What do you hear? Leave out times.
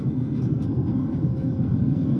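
Mechanical power hammer forging a red-hot steel billet with a rapid, even run of blows over the steady running of its belt-driven drive.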